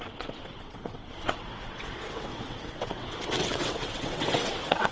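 Skateboard wheels rolling on rough concrete, with a few sharp clacks of the board. The rolling gets louder about three and a half seconds in, and clicks bunch up near the end.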